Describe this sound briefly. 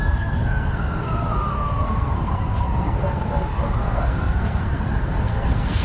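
A faint emergency-vehicle siren wailing, slowly rising and falling in pitch, over a steady low rumble.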